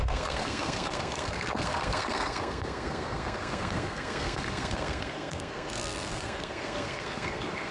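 Creek water running steadily over the stones, with a few splashes about one and a half seconds in as a hooked rainbow trout thrashes at the surface beside the landing net.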